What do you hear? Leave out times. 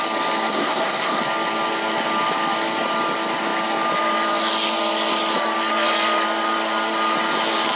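Pressure washer running steadily, a buzzing machine drone, with a few brief hisses.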